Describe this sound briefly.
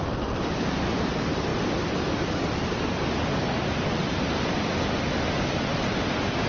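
Steady, loud rushing of whitewater river rapids.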